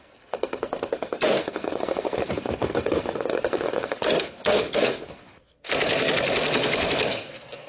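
Automatic machine-gun fire in long, rapid bursts, with a few louder separate shots among them. A brief pause comes about five and a half seconds in, then a final dense burst that stops near the end and leaves a fading echo.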